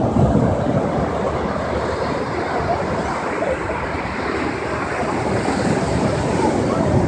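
Sea surf breaking and washing up onto a sandy beach, a continuous steady wash of waves.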